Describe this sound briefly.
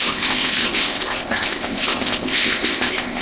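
Small clear plastic bags of round diamond-painting drills crinkling as they are handled and shaken, with the little drills rattling inside: a quick, irregular run of crackles and clicks.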